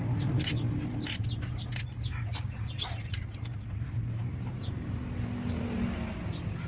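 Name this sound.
spanner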